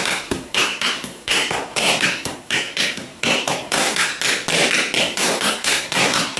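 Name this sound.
tap shoes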